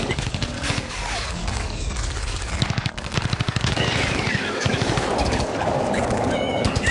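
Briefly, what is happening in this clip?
Bobsled-style roller coaster car running down its trough with a fast, dense clattering rattle.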